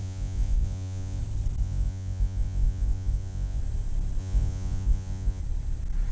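Cabin noise inside a moving 1941 Plymouth: its flathead straight-six engine running under way, mixed with road and wind noise, as a loud, steady low rumble.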